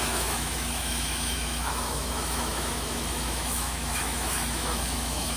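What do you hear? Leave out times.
A bin-washing trailer's engine runs steadily.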